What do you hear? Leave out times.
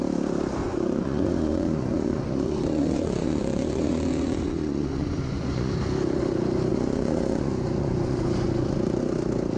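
Enduro dirt bike engine running under the rider, its pitch rising and falling as the throttle opens and closes, with a few short knocks from the bike over rough ground.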